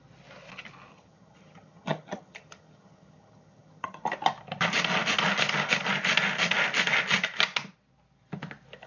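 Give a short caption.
Clicks, knocks and scraping of a plastic food chopper and a glass bowl being handled.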